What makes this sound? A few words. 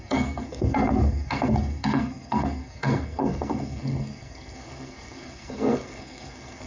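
frying pan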